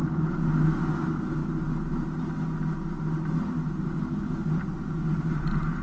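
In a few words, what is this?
car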